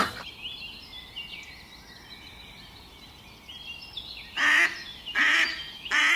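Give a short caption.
Duck quacking.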